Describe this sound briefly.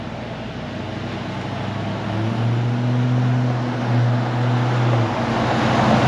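LS V8 engine in a 1977 Ford F150 running.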